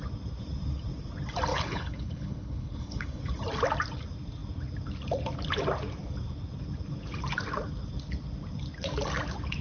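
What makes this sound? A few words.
swimming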